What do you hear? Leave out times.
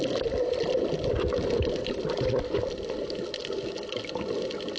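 Water heard through a camera held underwater: a muffled, steady sloshing and rushing.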